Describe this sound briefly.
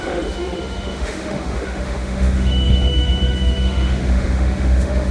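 Crowd of people talking indistinctly in an open plaza, over a steady low rumble and hum.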